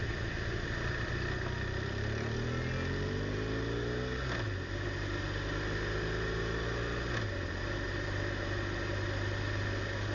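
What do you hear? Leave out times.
BMW R1200R LC's boxer twin engine riding under way.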